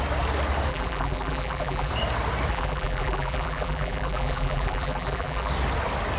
TaoMi River, 桃米里 埔里鎮 - Stream and Birds
Stream and Birds, Bird calls
Zoom H2n MS+XY